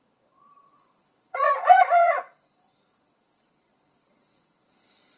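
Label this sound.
rooster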